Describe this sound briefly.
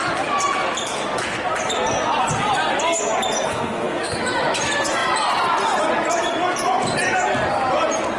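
A basketball game in a large gym: a ball dribbling and bouncing on the hardwood court while spectators chatter and call out.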